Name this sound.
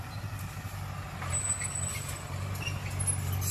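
dump truck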